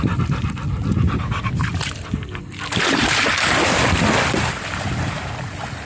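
A Rottweiler panting, then a loud splash about two and a half seconds in as it plunges into the sea, followed by water churning and fading as it swims off.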